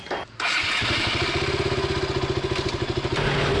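A motorcycle engine is started: a short burst of starter cranking, then the engine catches about a second in and idles with an even pulse. Near the end it revs up, rising in pitch, as the bike pulls away.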